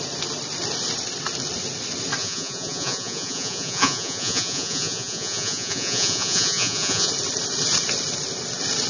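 Sliced raw mushrooms frying in a pan: a faint steady sizzle with the scraping and small clicks of a spatula stirring them, one sharper click about four seconds in.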